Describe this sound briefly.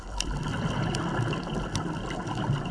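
Scuba diver breathing through a regulator underwater.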